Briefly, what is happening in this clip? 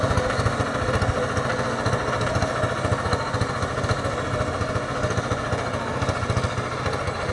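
Quick two-wheel hand tractor's engine running steadily under load while its Kronos rotary tiller churns dry, cloddy soil.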